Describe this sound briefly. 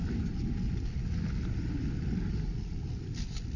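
Mountain bike descending a dirt singletrack at speed: wind buffeting the camera microphone and tyres rumbling over the trail make a loud, steady low rumble.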